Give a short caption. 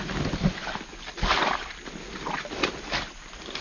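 Irregular splashing and squelching footsteps through muddy swamp water, with the hard, strained breathing of men carrying a heavy timber beam.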